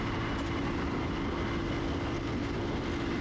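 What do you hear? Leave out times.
Motorcycle riding at road speed: wind rushing over the camera microphone in a loud, steady roar, with the bike's engine droning underneath at times.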